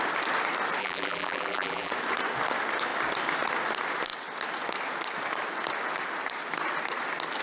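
Standing crowd applauding, with one nearby pair of hands clapping loudly and evenly, about three claps a second, over the general applause. The crowd's applause thins out about halfway through, and the close claps stop shortly before the end.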